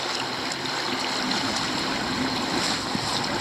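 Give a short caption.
Backed-up rainwater rushing and gurgling down a leaf-clogged roadside drain, a steady wash of water noise that breaks off abruptly several times.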